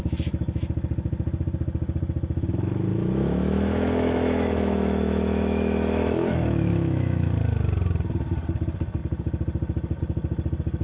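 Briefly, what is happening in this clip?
Honda ADV 150 scooter's single-cylinder engine through an Akrapovic-branded 430 mm long muffler, idling.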